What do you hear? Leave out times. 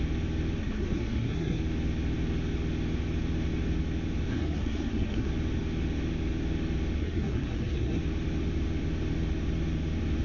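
Single-engine light aircraft's piston engine and propeller droning steadily in flight, heard from inside the cockpit.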